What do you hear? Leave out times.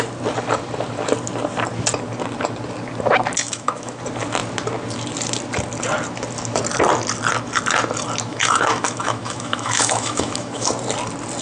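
Close-miked bites into crispy Kyochon Red Combo fried chicken drumsticks, with irregular sharp crunches of the fried coating and chewing between them.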